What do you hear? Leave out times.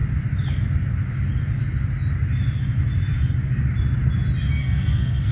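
Woodland birds chirping on and off in short high calls over a steady low rumble.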